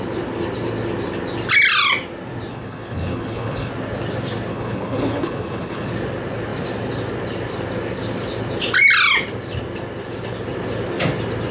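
Pet parakeet squawking twice, about seven seconds apart; each call is loud and harsh, lasts about half a second and falls in pitch.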